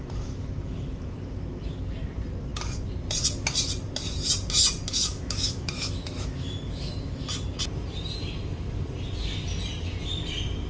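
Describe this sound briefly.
Metal spoon scraping and clicking against cookware while spooning a thick, sticky glaze.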